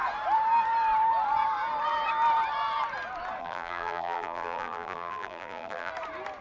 Oxford, Oxfordshire, UK - Sports Day Race, 2014
Noise / sound of the two key-stages' sports day at St Barnabas School. A race takes place during the recording. Recorded with a Zoom H4n with Windcat on, close to the 'spectators'.